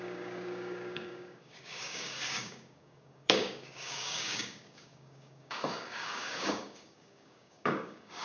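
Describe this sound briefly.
Benchtop disc sander running with a walnut piece held against the disc.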